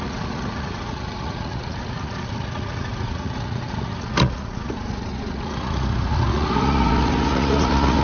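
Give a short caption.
Honda 30 hp four-stroke tiller outboard running steadily at low trolling revs.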